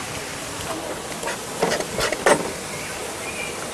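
A few soft scrapes and taps from oil-painting tools working thick paint on the palette and canvas, the loudest a short sharp tap about two and a half seconds in.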